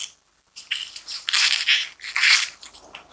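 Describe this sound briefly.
Crisp rustling and crinkling as nitrile-gloved hands slide the wrapper band off a coiled white USB charging cable and uncoil it, in short bursts.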